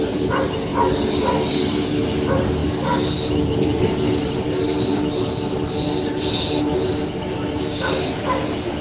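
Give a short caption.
Steady high-pitched trilling of insects, a continuous outdoor chorus.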